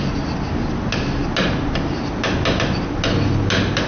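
Pen tip tapping and scratching on the glass of an interactive display board during writing: about ten sharp, unevenly spaced clicks over steady room noise.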